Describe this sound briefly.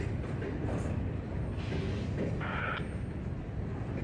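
A freight train's boxcars rolling across a steel truss railway bridge: a steady low rumble with occasional sharp clicks from the wheels.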